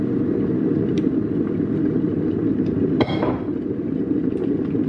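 Electric kettle coming to the boil, a steady rumbling roar of water heating, with one sharp clink about three seconds in.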